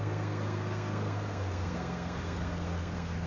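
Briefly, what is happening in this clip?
Motorboat engine running steadily under way, a low drone with a rushing noise over it.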